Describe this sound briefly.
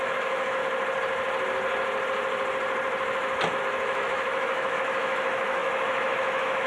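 Passenger train running through a station. A steady hum comes first.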